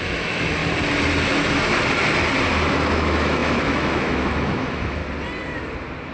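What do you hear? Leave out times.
A motor vehicle passing by.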